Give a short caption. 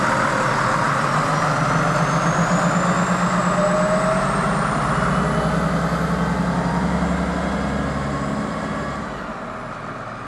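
Karosa B961 articulated city bus with its diesel engine running behind the stop.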